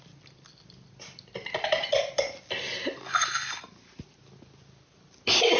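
A person's breathy, wordless vocal sounds starting about one and a half seconds in, then a loud wordless vocal outburst near the end.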